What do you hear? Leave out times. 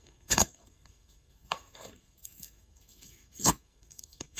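Glossy slime being kneaded and stretched by hand.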